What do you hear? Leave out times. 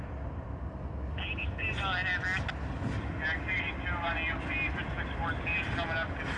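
Diesel locomotives of a BNSF-led freight train crossing a steel truss trestle, a steady low rumble throughout. Garbled voices from a railroad scanner radio come and go over it.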